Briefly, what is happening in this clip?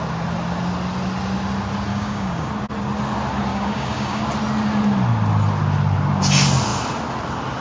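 Road traffic on a busy multi-lane street: vehicle engines running and passing, their pitch rising and falling, over steady tyre and road noise.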